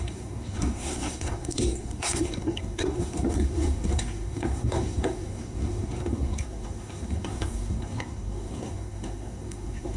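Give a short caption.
Small handling clicks, scrapes and taps of a screwdriver working terminal screws and wires being fitted on a plastic switch-and-socket board.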